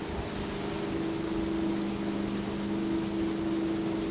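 Motorboat engine running steadily at speed, a constant two-note hum under loud rushing wind and water noise.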